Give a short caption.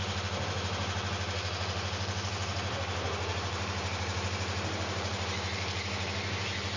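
Resistance roll seam welding machine running with a steady, constant low hum while its copper wheel electrode welds the seam of a thin stainless steel water heater inner tank.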